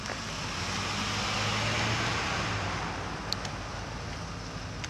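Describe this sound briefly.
A vehicle passing close by on the road.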